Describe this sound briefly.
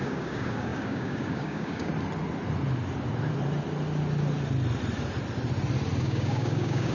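Street traffic: vehicle engines running steadily.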